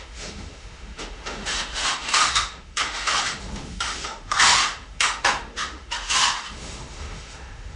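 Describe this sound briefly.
Clatter of hard household objects being handled.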